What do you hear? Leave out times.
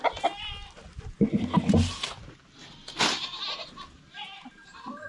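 Domestic hens clucking and calling in short bursts.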